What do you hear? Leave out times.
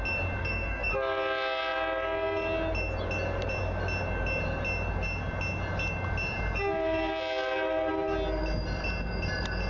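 Commuter train horn sounding a series of about five blasts, some short and some long, as the train approaches a grade crossing. Under the horn, the crossing signal bell rings in a fast, even ding throughout.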